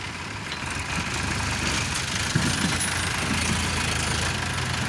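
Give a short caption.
Farmtrac Champion tractor's diesel engine running and revving, trying to pull out of deep mud. The engine note swells and falls in several surges.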